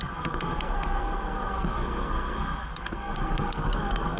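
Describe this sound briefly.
Go-kart running at speed around a track: a whine that rises and falls in pitch with its speed, over a steady low rumble of wind on the onboard microphone. Scattered clicks and rattles come through throughout.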